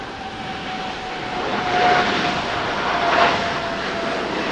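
Jet engines of a Boeing 747-8F freighter at takeoff thrust as it lifts off and passes by: a loud rushing jet noise that swells to its loudest about one and a half to three seconds in, with a fan whine that slowly falls in pitch as the aircraft goes past.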